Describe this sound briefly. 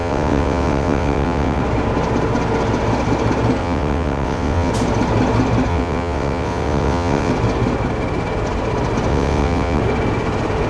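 British Rail Class 14 diesel-hydraulic locomotive running steadily on the line.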